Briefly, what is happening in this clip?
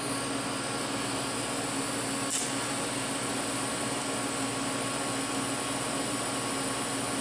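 TIG welding arc hissing steadily on a broken bolt stub in an exhaust manifold, the welder set at 200 amps, with a steady hum under it and a couple of faint clicks.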